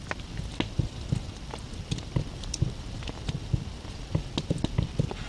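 A wood campfire crackling, with scattered irregular pops and clicks, one sharper pop about a second in, mixed with small clicks of a folding knife cutting meat on a metal camp plate.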